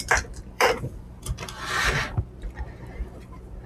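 Microphone handling noise as the mic is taken off: a few faint clicks in the first second, then a brief soft rustle about two seconds in.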